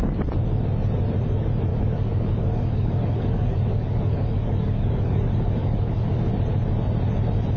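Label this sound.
ship engine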